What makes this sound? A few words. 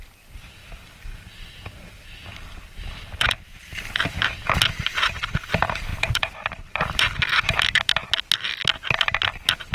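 skis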